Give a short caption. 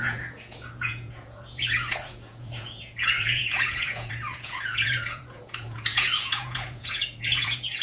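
Budgerigars (pet parakeets) chattering and warbling without a break, a busy stream of chirps, squeaks and short squawks. A low steady hum runs underneath.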